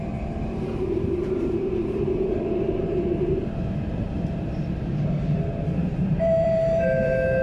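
C151 metro train pulling away from the station, heard from inside the car: traction equipment hum as it gets moving, then loud steady whining tones from the motors and inverters from about six and a half seconds in as it gathers speed.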